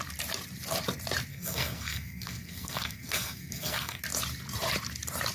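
Raw fish cubes being squeezed and turned by hand in a wet ketchup-and-spice marinade in a steel bowl: irregular wet squishing with small clicks and scrapes against the bowl, about two a second, one sharper click a little past halfway.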